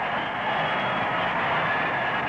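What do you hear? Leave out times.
Large football stadium crowd cheering steadily, with no break in the noise.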